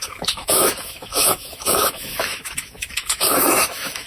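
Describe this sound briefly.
Slurping of instant noodles from a paper cup: a run of about six loud, wet sucking slurps.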